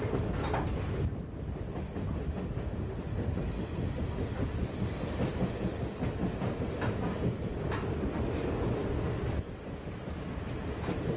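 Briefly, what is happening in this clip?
VIA Rail Canadian stainless-steel passenger car riding the rails, heard from its open window.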